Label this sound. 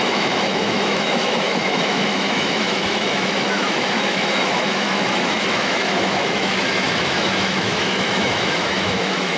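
train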